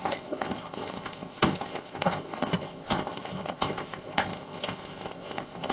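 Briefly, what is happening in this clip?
Hand-cranked mutoscope running: its reel of picture cards flicks past the stop in a fast, steady clatter over the whir of the crank gears, with short high squeaks here and there.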